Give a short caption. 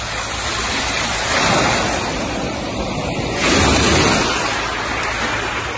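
Sea surf washing on the shore.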